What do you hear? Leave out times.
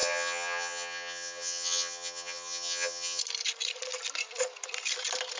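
Thin sheet-metal casing and foam insulation being pulled and torn off a water heater tank by gloved hands: irregular sharp crackles, clinks and scrapes.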